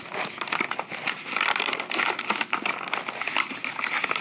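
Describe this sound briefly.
Clear plastic blister package and cardboard backing of a die-cast toy car being opened by hand: crinkling and crackling of the plastic, coming on and off in bursts.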